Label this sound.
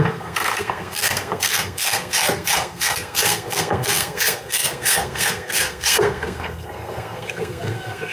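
ratchet wrench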